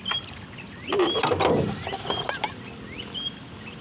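Clicking and a rattling clatter, loudest about a second in, as a bamboo-tube prawn trap with a plastic-bottle end is shaken and tipped to empty freshwater prawns into a tin can. A short rising chirp repeats over and over, and insects whine steadily behind.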